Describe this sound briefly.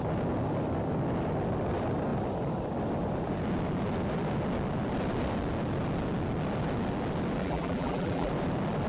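Strong wind blowing steadily across the microphone of an outdoor nest camera, a constant rushing noise.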